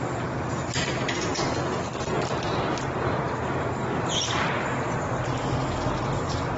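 Knife slicing through roast pork loin held with a fork: faint soft cutting, with a few light clicks of the cutlery between a half and one and a half seconds in and a short scrape near the middle.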